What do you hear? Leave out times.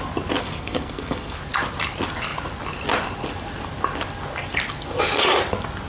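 Close-up mouth sounds of eating spicy chicken feet: wet chewing, lip smacking and sucking on the soft bones, heard as a stream of sharp, irregular clicks and pops.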